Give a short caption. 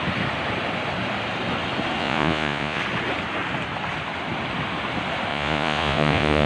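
Sea waves washing in and breaking against shoreline rocks, with wind buffeting the microphone.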